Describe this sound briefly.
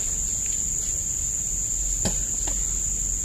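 Insects trilling in one steady, high-pitched drone.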